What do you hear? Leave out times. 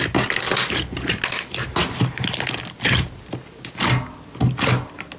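Hands kneading and stretching clear orange slime, giving dense crackling clicks and pops.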